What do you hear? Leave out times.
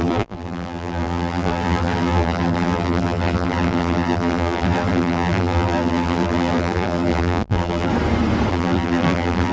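Steady airliner cabin noise in a Boeing 777-300ER: an even rush of air with a low hum beneath.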